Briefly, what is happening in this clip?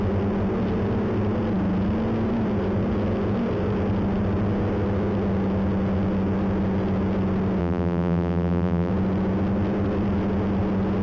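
An engine running at a steady speed, very loud.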